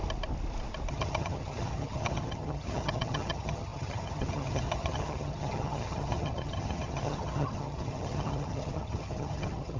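Wind buffeting the microphone and water rushing along the hull of a J-35 sailboat under sail, with a fast on-and-off rattle, about six ticks a second, running through it.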